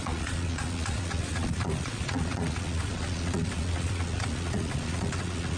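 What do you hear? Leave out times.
Chicken drumsticks and french fries deep-frying in hot oil: a steady sizzle, broken by a few sharp clicks and knocks.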